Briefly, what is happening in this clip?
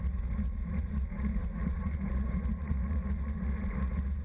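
Steady low rumble of wind and road noise on a camera riding along with a moving vehicle.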